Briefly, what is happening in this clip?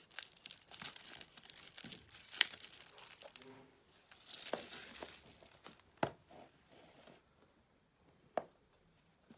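Plastic wrap being torn and peeled off a cardboard Magic Mouse box, crinkling, with scattered sharp crackles and clicks.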